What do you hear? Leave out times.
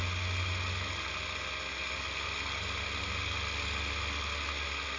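Paramotor's engine and propeller running steadily in flight, with wind buffeting the microphone.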